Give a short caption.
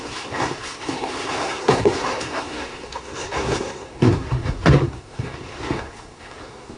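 Handling noises of a laptop and its cables on a wooden desk: scattered clicks and knocks.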